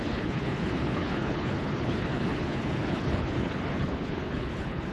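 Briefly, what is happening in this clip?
Steady rush of fast, turbulent river current below a dam, mixed with wind buffeting the microphone.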